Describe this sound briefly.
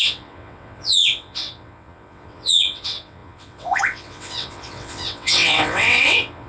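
Caged parrots calling.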